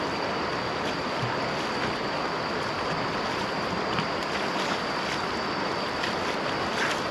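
River water flowing and lapping against the rocks at the bank. From about halfway through, small splashes from a swimmer's arm strokes come through.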